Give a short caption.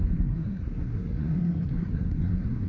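Cabin noise of a 2023 Toyota Avanza 1.3 CVT cruising on a highway: a steady low rumble of tyres and engine.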